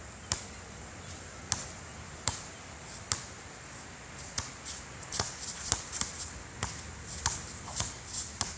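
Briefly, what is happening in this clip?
Basketball being dribbled on an outdoor asphalt court.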